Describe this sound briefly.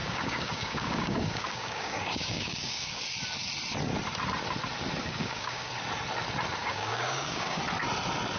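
Handheld gas torch flame hissing as it heats the radiator tank's soldered mounting bracket, swelling and fading as the flame is moved.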